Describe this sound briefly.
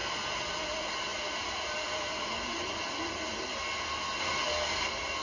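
Car FM radio tuned to a distant station, Tucson's 92.1 KFMA, received by FM skip: a steady rush of static hiss with faint, wavering station audio underneath, the sign of a weak long-distance signal.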